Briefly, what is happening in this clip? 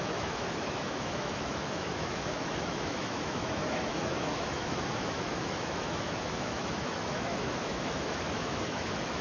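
Umbrella Waterfall at Sajikot pouring down, a steady loud rush of falling water.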